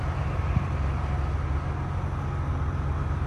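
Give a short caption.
Vibratory pile hammer rig (ThyssenKrupp MS-10) running: a steady, loud low mechanical drone while it drives a steel pipe pile.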